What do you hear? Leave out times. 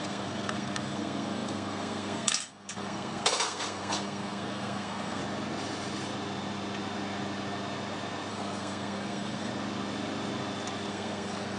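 Metal lathe running steadily with a constant hum, and sharp clicks and taps scattered throughout as a hand tool is worked against the bronze casting in the chuck.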